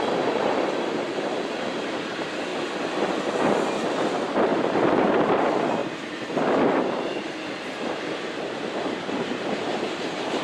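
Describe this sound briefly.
Freight cars of a Norfolk Southern freight train rolling steadily past at close range, their steel wheels running over the rail.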